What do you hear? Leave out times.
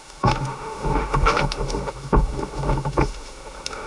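Underwater sound picked up by a camera in its waterproof housing: scattered sharp clicks and knocks over a low hum that comes and goes, with short gurgles.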